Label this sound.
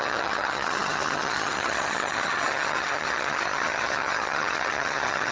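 waterfall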